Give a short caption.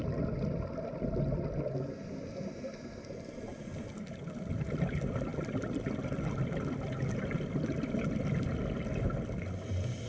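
Underwater sound picked up through a dive camera's housing: a steady low rumble of water.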